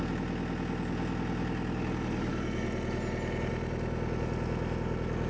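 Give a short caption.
A boat's engine running steadily at low revs.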